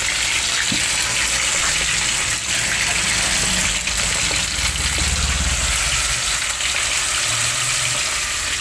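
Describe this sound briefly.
Whole tilapia deep-frying in a wok of bubbling oil: a steady crackling sizzle.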